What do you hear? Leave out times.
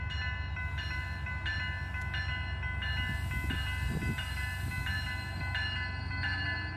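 Grade-crossing bell ringing steadily with rapid strikes as a SunRail commuter train approaches.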